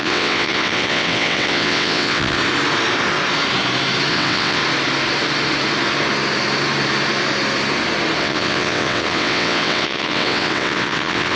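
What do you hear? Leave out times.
Upright vacuum cleaner running steadily while it is pushed back and forth over carpet.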